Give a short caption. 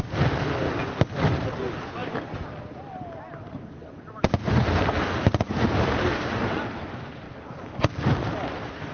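Aerial firework shells bursting one after another, a dozen or more sharp bangs, some in quick pairs, each trailing off in a fading hiss as the stars burn out.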